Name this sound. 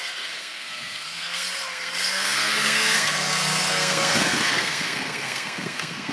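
snowmobile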